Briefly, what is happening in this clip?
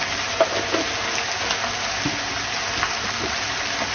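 Chopped okra sizzling as it fries in a wok over a wood fire: a steady hiss with a few small pops.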